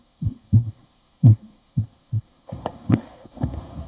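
About six short, dull thumps spaced unevenly over two and a half seconds, then two sharper clicks about three seconds in.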